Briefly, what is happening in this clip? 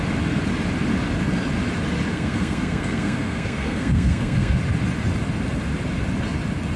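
Freight train wagons rolling past at a distance.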